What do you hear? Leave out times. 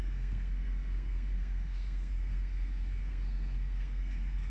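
Freightliner freight train of open box wagons rolling past, its wheels on the rails making a steady low rumble.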